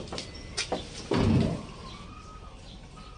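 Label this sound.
door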